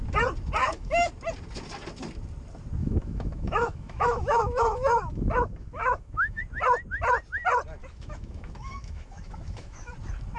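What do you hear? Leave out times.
Hunting hound barking and yelping in quick, repeated calls.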